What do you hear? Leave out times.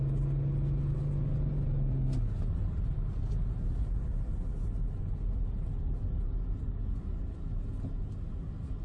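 Car driving, with steady road and engine noise heard from inside the cabin.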